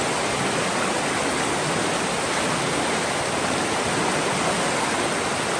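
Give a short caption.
Nantahala River water rushing steadily, a dense, even hiss of flowing water.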